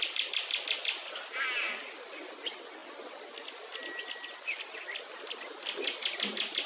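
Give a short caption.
Songbirds singing.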